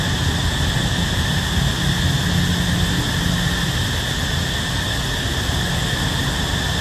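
Steady outdoor insect chorus: a constant, unbroken high-pitched drone over a low rumble.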